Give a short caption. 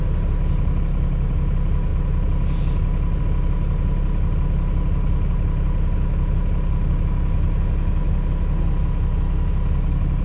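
Alexander Dennis Enviro400 double-decker bus engine running steadily at an unchanging pitch, a constant low drone with a faint steady whine above it.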